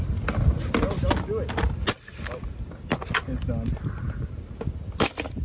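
Worn wooden skateboard deck being stomped to snap it: about five hard wooden cracks at uneven intervals, the loudest a little over one and a half seconds in.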